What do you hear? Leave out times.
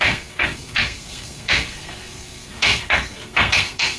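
Chalk tapping and scraping on a blackboard as a line is written.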